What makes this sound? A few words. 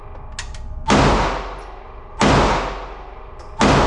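pistol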